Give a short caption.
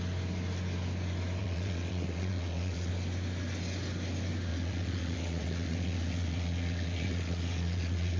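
Diesel generator running at a constant speed, a loud, steady low drone that does not change in pitch.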